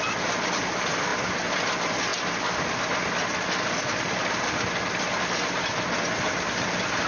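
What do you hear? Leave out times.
Tractor running steadily in the field pulling a hay rake, heard from the seat, with the rake and tractor giving a continuous mechanical rattle and clatter.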